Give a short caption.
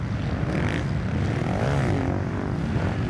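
Dirt bike engines racing on a sand track, revving up and down as bikes pass close by one after another.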